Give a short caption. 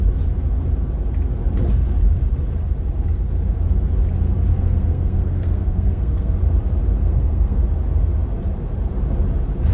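City bus running along the road, heard from inside: a steady low rumble of engine and tyres.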